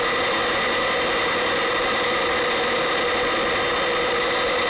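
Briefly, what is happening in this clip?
Search-and-rescue helicopter in flight, its turbine engine and rotor running steadily: a loud, even rushing noise with a steady high whine over it.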